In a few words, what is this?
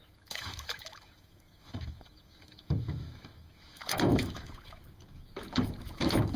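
fish splashing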